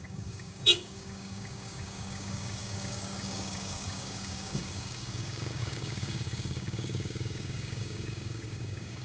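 A vehicle engine runs with a steady low hum. A sharp, loud click comes about half a second in and a lighter knock about four and a half seconds in.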